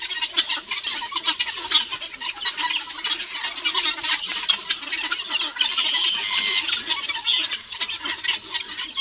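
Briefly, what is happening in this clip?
A flock of helmeted guineafowl calling while they forage: many short squawking calls overlap in a continuous chatter.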